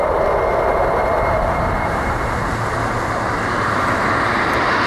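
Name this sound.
jet airliner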